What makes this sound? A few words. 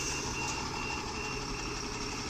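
reversing alarm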